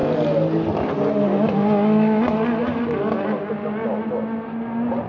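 Engines of several endurance race cars running at speed at once, their engine notes at different pitches overlapping and sliding up and down.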